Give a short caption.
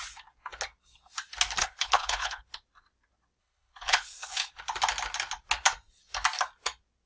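Typing on a computer keyboard: bursts of quick key clicks.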